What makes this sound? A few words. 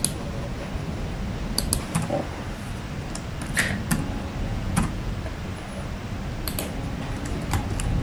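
laptop keyboard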